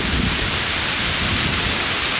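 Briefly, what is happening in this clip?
Steady rain falling on forest leaves.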